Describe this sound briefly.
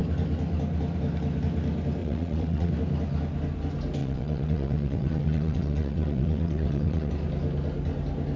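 Chevrolet 327 small-block V8 idling steadily on an engine dyno, warmed up.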